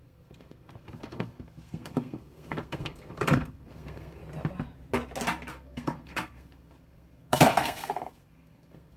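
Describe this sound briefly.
Cookware being handled: irregular knocks, clinks and scrapes of utensils against a cooking pot.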